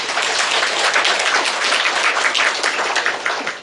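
Audience applauding: dense, even clapping that starts at once and dies away near the end.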